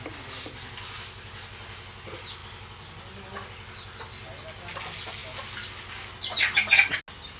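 Chickens clucking, with scattered short high chirps and a louder burst of calls about six seconds in, over a steady low hum.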